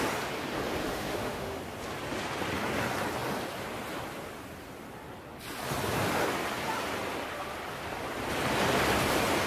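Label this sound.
ocean waves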